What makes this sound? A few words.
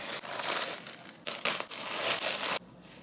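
bubble wrap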